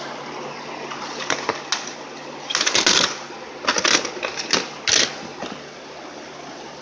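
Plastic CD jewel case being handled and opened: a few light clicks, then bursts of sharp plastic clicks and clatters over the middle few seconds.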